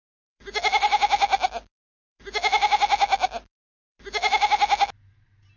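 Goat bleating: three wavering bleats of just over a second each, evenly spaced, after the tail of one more at the very start.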